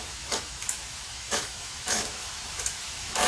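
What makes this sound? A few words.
bowl nut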